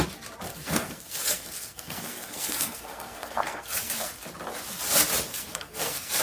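Rustling, scraping and tapping of packaging being handled as a small box is opened, in a quick irregular run of short noisy strokes.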